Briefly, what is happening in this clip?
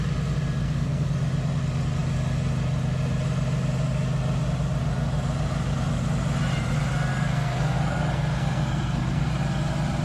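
Small engine of a lawn-care machine running steadily at an even speed.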